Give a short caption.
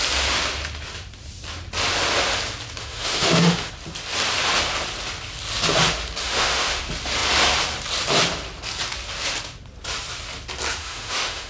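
Gold-wrapped fortune cookies being gathered by hand off a hard floor and dropped into a plastic bin: the wrappers crinkle and rustle in repeated bursts, with a few sharp knocks.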